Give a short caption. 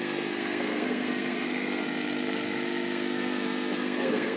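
Steady low hum of an aquarium pump with a faint water trickle.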